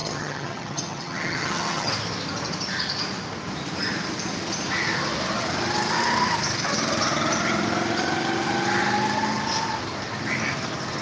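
Street traffic noise, with a motor vehicle's engine accelerating in the middle, its pitch rising steadily over about four seconds.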